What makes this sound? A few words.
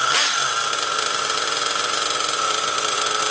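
nitro engine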